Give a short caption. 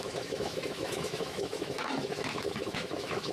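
Metal ladle scooping and clinking in a wok over a wood fire, with liquid pouring and splashing.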